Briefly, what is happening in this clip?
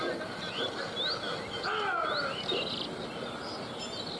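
Birds chirping over faint steady background noise: several short rising chirps.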